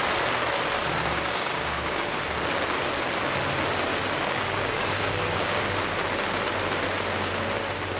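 Steady rain falling on the fabric of a boat tent, heard from inside the tent.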